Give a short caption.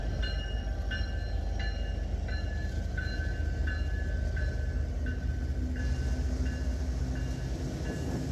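A string of diesel-electric freight locomotives rolling past close by. Their engines make a heavy, steady low drone, with several thin, steady high tones held above it.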